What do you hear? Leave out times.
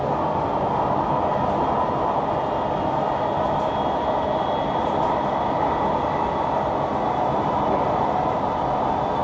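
NS Sprinter Lighttrain (SLT) electric multiple unit running along the track, heard from inside the driver's cab.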